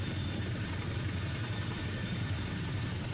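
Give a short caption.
CH-47 Chinook tandem-rotor helicopter running on the ground with both rotors turning: a steady low throb from the rotors and twin turboshaft engines, with a thin, steady high whine over it.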